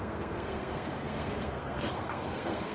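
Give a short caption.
Soft, irregular footsteps and light rustles over a faint steady background hiss.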